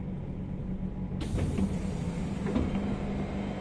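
Siemens C651 train standing at the platform with a steady hum, its doors sliding open about one and a half seconds in with a hiss lasting over a second, and a knock as the hiss starts and again as it stops.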